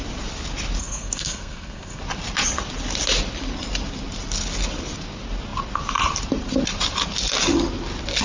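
A person biting into and chewing a soft white-bread sandwich with tomato: scattered crackly bites and chewing sounds.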